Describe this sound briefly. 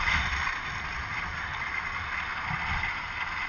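Steady scraping hiss of a snowkiter sliding fast across snow-crusted lake ice, with a low wind rumble on the microphone underneath.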